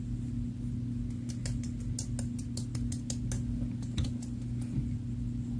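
Fingertips patting liquid foundation onto the face: a quick run of faint light clicks, about five a second, then two single clicks near the end, over a low steady hum.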